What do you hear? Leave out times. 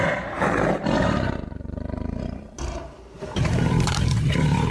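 Tigers roaring over and over, one loud roar after another, joined by abrupt cuts.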